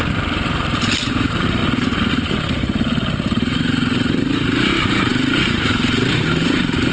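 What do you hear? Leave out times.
Enduro dirt bike engine running under load on a rocky climb.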